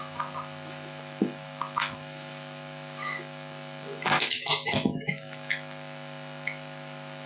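Steady electrical mains hum with a few scattered knocks and clatters, the sharpest about four seconds in, followed by a quick run of smaller ones.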